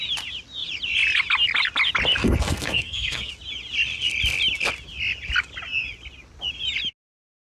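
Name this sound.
ducks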